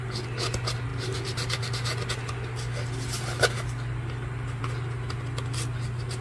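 Makeup sponge dabbing and rubbing ink along the edge of a paper tag: faint, irregular scratchy strokes, with one sharper tap a little past halfway. A steady low hum runs underneath.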